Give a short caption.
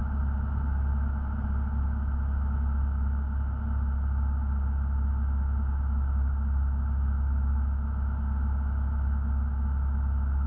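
Cessna 172 Skyhawk's piston engine and propeller droning steadily in flight, heard inside the cabin, with no change in power.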